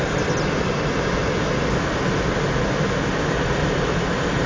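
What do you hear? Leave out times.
A car's engine and tyres on paved road heard from inside the cabin while driving at a steady speed: a steady, even rumble that does not change.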